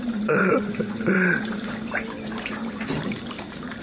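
Light splashing and sloshing of water as a hooked fish struggles at the surface. Two brief louder noises stand out in the first second and a half, over a faint steady hum.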